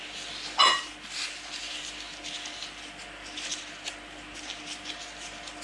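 Small light clicks and taps of a Shimano Ultegra XTD fishing reel spool being picked up and handled, over a faint steady hum. About half a second in there is one short, loud pitched sound.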